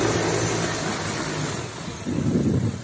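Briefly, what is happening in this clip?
Large multi-rotor agricultural seeder drone's propellers humming as it descends to land.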